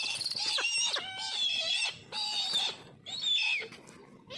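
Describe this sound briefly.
Birds of prey squabbling over food, giving shrill, high-pitched screaming calls.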